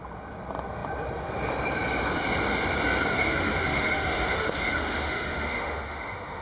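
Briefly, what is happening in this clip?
NS Sprinter Lighttrain electric multiple unit passing close by, its wheels running on the rails.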